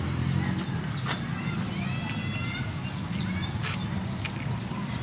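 Eating by hand: soft chewing and mouth sounds with two sharp clicks, the louder one about three-quarters of the way in, over a steady low rumble and faint bird chirps.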